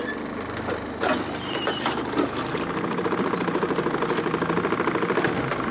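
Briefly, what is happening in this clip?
Timber branches knocking and scraping against an aluminium boat hull as it pushes through submerged trees. Scattered sharp knocks early on.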